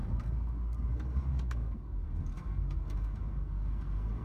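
Off-road 4x4's engine running steadily at low revs, a deep drone, with scattered light clicks and rattles.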